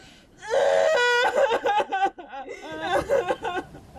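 A person crying out in distress: a breathy gasp, then a held high wail about a second in, followed by broken, wavering whimpering cries.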